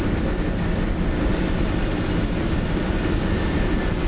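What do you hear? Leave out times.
Boeing 747-200's four Rolls-Royce RB211 engines in reverse thrust during the landing rollout, heard from the cockpit as a loud, steady rush with runway rumble.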